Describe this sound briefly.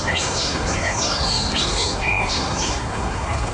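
Birds chirping and calling.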